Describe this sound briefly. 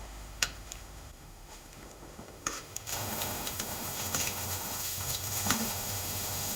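Metal ladle stirring and pressing leafy greens down into water in an aluminium pot.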